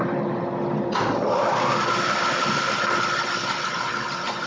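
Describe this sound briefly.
Laguna bandsaw running and resawing a zebrawood board fed along the fence.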